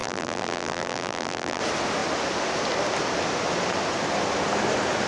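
A brief tail of truck engine noise breaks off just after the start. It gives way to a steady, even rushing hiss of outdoor noise with no distinct events.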